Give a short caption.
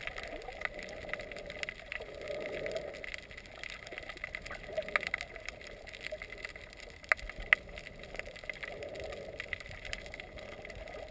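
Underwater water noise picked up through a GoPro's housing while snorkeling.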